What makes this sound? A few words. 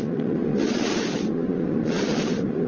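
train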